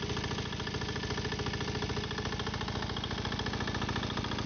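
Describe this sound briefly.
Changfa single-cylinder diesel engine running steadily, driving a water pump, its firing strokes fast and even.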